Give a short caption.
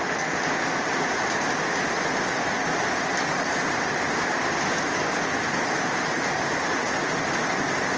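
Heavy rain falling steadily, an even dense hiss with no let-up.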